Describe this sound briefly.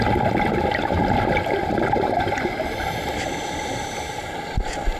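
Scuba diver breathing underwater through a regulator.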